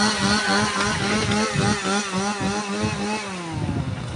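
A small petrol engine running hard with a wavering, pulsing pitch, then winding down about three and a half seconds in.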